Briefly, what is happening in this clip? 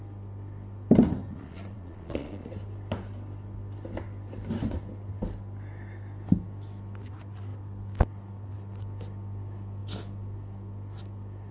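Scattered knocks and clinks of bowls, a glass and utensils being handled on a kitchen counter.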